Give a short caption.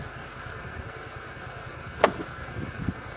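Lucas swingblade sawmill's engine idling steadily.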